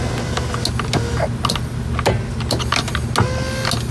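Volvo XC90 power seat motor running as the passenger seat controls are tested: a steady low hum with a dozen or so sharp clicks. A higher, steady whine joins about three and a half seconds in.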